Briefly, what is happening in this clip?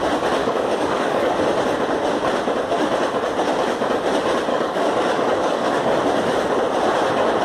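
Garib Rath Express passenger train running through at speed: a steady, loud rush of coaches and wheels on the rails.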